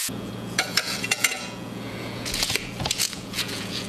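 Metal spatula clinking and scraping against plates as fried fish fillets are slid off onto them: a scattering of light clinks and scrapes over a steady low hum. The hiss of fish frying in a cast-iron skillet cuts off just after the start.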